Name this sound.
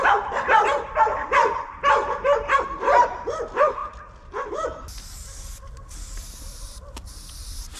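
dog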